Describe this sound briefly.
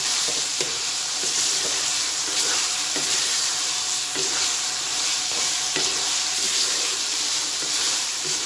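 Diced tinda (apple gourd) sizzling in oil and masala in a metal wok as a spatula stirs them, with a steady sizzle and scattered knocks and scrapes of the spatula against the pan.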